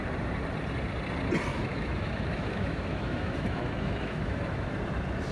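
Steady background noise of a model railway exhibition hall as an OO gauge model freight train runs along the layout, with one sharp knock about a second in.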